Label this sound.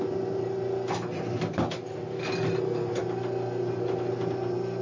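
clay trap machine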